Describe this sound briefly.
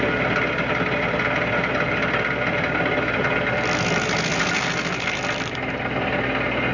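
Tractor-mounted PTO stump grinder (Baumalight 3P24) running steadily on a John Deere 2038R's diesel engine. Its cutting wheel bites into a wood stump in three stretches of louder, hissier grinding and chip-throwing.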